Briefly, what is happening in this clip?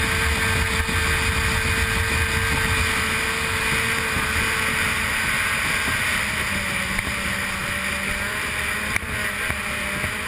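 A-Stock hydroplane's racing outboard motor running steadily at race speed.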